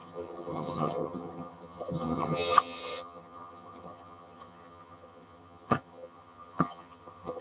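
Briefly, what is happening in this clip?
Scuba regulator breathing heard underwater through the camera housing.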